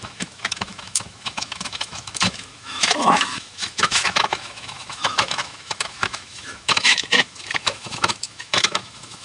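A screwdriver working screws on a Commodore 64 mainboard: a run of small, irregular metallic clicks and scrapes, with a sharp knock about two seconds in.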